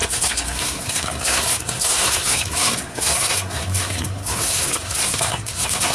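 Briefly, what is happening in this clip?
Thin clear plastic packaging bag crinkling as it is handled and opened by hand: a dense, irregular run of crackles with brief lulls.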